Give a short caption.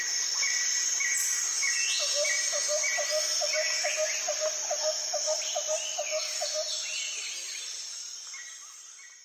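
Several birds calling over a faint background hiss, with strings of quick repeated short notes, high thin whistles and falling chirps.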